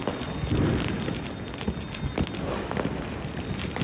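Fireworks and firecrackers going off continuously: a dense crackling haze with sharp bangs scattered all through, and a heavier boom just under a second in.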